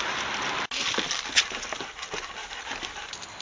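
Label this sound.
footsteps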